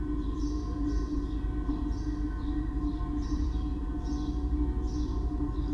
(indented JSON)
{
  "title": "from/behind window, Mladinska, Maribor, Slovenia - saturday noon siren, pigeons, swallows, glass bowl",
  "date": "2014-05-03 12:00:00",
  "latitude": "46.56",
  "longitude": "15.65",
  "altitude": "285",
  "timezone": "Europe/Ljubljana"
}